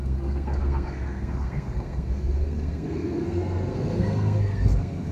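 Car interior noise while driving at road speed: a steady low rumble from engine and tyres on the road.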